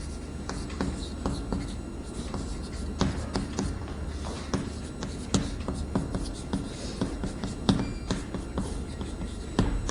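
Chalk writing on a blackboard: irregular short taps and scratches as characters are written, over a faint low hum.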